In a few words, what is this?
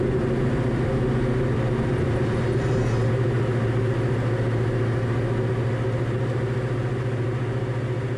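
aircraft engine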